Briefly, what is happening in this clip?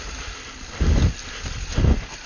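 Mountain bike descending a rough dirt trail: wind buffeting the microphone, tyres rolling over dirt and the bike rattling.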